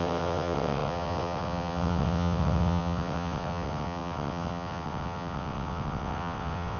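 Gothenburg M31 tram moving off along the track away from the stop, its wheels and running gear giving a low rumble that slowly fades as it draws away.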